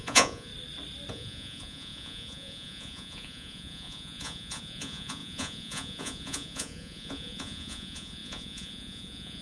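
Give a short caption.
Insects trilling steadily in a high, continuous chorus, with scattered sharp knocks and clanks from thin metal frame poles being handled.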